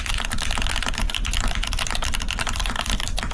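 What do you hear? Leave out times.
Typing on a compact, top-mounted aluminium-plate Dalco 959 Mini mechanical keyboard with lubed Cherry Hirose Orange switches and Cherry-profile keycaps: a quick, continuous clatter of keystrokes.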